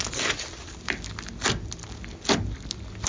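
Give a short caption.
Hands squeezing, pressing and stretching a large lump of glossy slime, giving irregular sticky clicks, pops and crackles.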